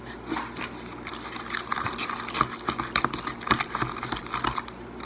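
Spoon stirring sticky glue-and-Borax slime in a plastic bowl, making irregular wet squelches and clicks. The mix is still gluey and has not yet firmed into slime.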